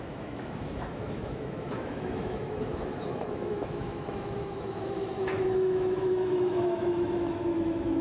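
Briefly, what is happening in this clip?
Seibu 30000 series electric train pulling out of the station: electric motor tones gliding in pitch.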